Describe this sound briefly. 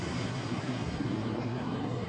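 Echizen Railway electric train standing at a station platform, its equipment giving a steady low hum over a general rumble and hiss.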